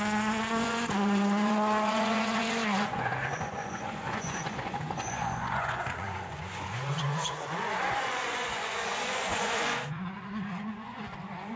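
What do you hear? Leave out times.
World Rally Car turbocharged 1.6-litre four-cylinder engines at full throttle, the pitch climbing and dropping sharply with each gear change, in several separate passes. Tyres are scrabbling as a car slides on the loose verge.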